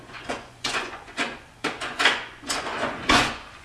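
A utensil scraping and knocking against a saucepan in irregular strokes, about two a second, as flour is stirred into melted butter to make a roux.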